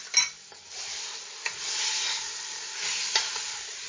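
Veal, onion and spices sizzling in hot oil in a pot as they are stirred and turned over, with two sharp clicks near the start and a couple of lighter knocks later.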